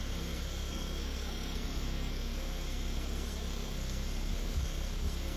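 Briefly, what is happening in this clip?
Steady rain hiss over a low rumble.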